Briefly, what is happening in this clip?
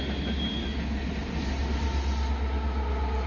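Norfolk Southern freight train's cars rolling past, steel wheels clacking on the rail with many short high-pitched squeals.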